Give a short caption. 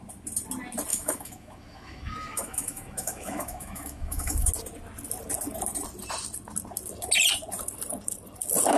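Budgerigars chirping faintly in short high bursts, with scattered sharp clicks and taps.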